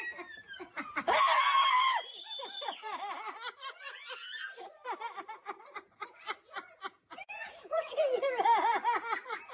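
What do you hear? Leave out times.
Several women and girls laughing hysterically in fits of rapid pulsed laughter.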